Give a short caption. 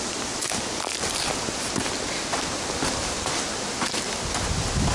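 Footsteps on dry leaf litter, twigs and dirt while climbing a bank.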